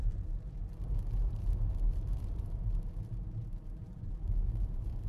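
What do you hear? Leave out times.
Car driving on a wet road, heard from inside the cabin: a steady low rumble of engine and tyres.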